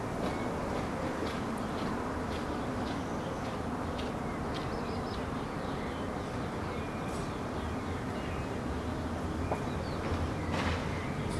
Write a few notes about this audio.
The place is located in the middle of the lively district Gesundbrunnen/Wedding and expresses itself through a mix of urban sounds like cars and talking people but also through a touch of nature with bird sounds and rustling trees. Sometimes it feels like you left the city already...